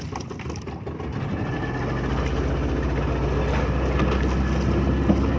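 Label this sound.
boat engine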